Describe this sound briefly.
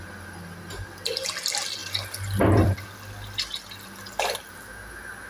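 Water poured into an aluminium cooking pot of tomato-and-spice pilau base.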